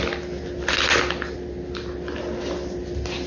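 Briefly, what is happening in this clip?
Kitchen handling sounds.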